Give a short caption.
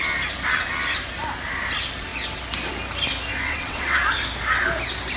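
Crows cawing over and over in two runs of short harsh calls, with small birds chirping faintly higher up.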